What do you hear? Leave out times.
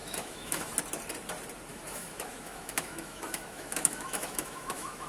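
Birds calling over one another, with doves cooing among them.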